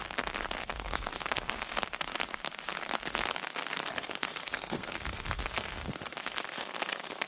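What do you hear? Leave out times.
Steady rain falling in a conifer forest: a dense, even hiss of many small drops striking foliage and ground. Low rumbles come and go.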